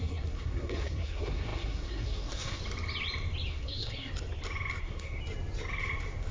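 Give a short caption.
Woodland birds calling in short chirps and whistles, with a frog calling close by. A steady low hum runs underneath.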